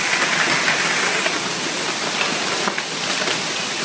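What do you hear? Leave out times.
Torrential wind-driven rain pouring down, a steady, even rush with no let-up.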